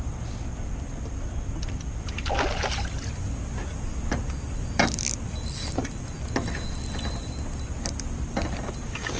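Steady low rumble of wind and water around a small fishing boat, with scattered light clicks from a spinning reel and rod handling, and a brief splash about two and a half seconds in.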